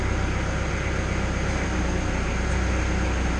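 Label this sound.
tractor engine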